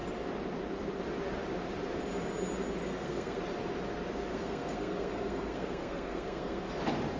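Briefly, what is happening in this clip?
MARTA rapid-transit train pulling into the station, its motor whine falling in pitch as it brakes.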